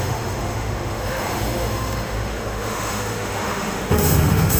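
Steady low hum of a running engine. About four seconds in it gets louder and sharp ticking starts, about two ticks a second.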